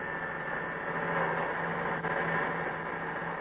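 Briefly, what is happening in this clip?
Heavy construction machinery running steadily: a continuous engine drone with a low hum, with little change in level.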